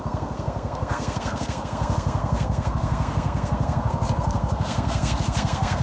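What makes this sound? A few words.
hair rubbing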